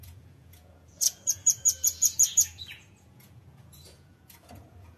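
Velvet-fronted nuthatch (red-billed nuthatch) calling a quick run of about eight sharp, very high chips, some five a second, lasting about a second and a half.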